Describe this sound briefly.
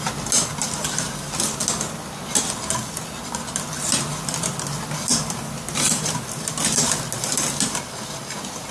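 Irregular light clicks and taps of a metal utensil knocking against a stainless-steel pot as the milk and rice mixture is stirred, over a faint low hum.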